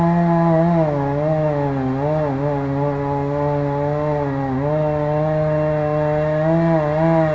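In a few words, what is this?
chainsaw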